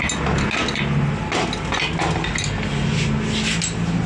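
Metal hand tools and parts clinking and knocking against one another on a workbench: a string of sharp clinks at irregular intervals.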